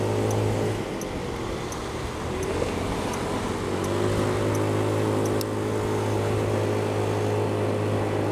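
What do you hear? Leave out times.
Motor scooter engine running while riding.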